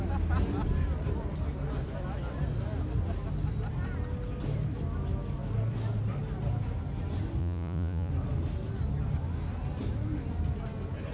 Soundscapes > Other
Wildcards Drag Race 2025
Audix, Drag, Measurement, Microphone, Race, TM1, Wildcards